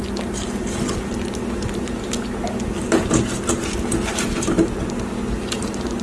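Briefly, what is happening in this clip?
Soft, irregular pattering and small clicks from a roasting pan holding a beef roast as red potatoes are set in around it, over a steady low hum.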